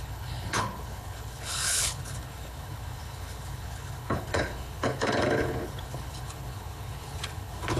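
Dry noodles going into a metal pot of boiling water and being stirred with a wooden spoon: several sharp knocks of the spoon against the pot and a couple of short swishing splashes, over a steady low hum.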